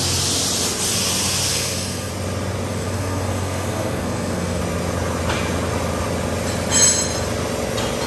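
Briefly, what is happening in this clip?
A vehicle engine idling with a steady low hum.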